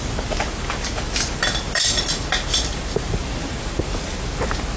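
Light metallic clicks and clinks of a copper pipe and a small rotary tubing cutter being handled, with the loudest clink about two seconds in.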